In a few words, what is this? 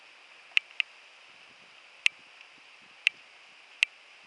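kayak paddle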